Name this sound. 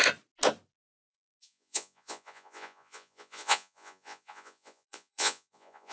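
magnetic balls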